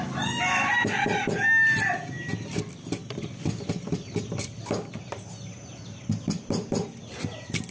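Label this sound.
rooster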